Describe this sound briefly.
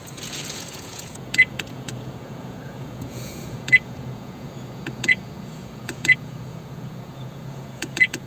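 Redtiger F7N dash cam's touchscreen click tone: short high beeps as the menu is tapped.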